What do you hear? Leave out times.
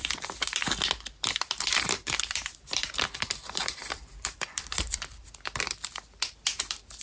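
Plastic surprise packet being torn open and crinkled by hand, a long run of irregular crackles and rustles with short pauses.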